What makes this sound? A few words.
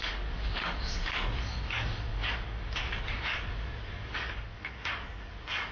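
footsteps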